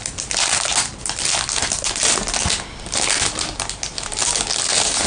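Clear plastic wrapping crinkling in irregular clusters of sharp crackles as hands handle and work at a flat packet sealed in it.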